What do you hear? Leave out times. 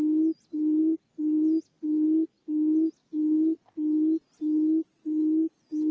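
Barred buttonquail giving its deep booming call.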